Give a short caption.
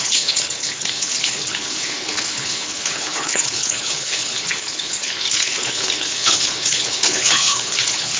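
Potato-and-poha cutlets deep-frying in hot oil in a kadhai over a high gas flame, the oil sizzling and crackling steadily. After a brief dip.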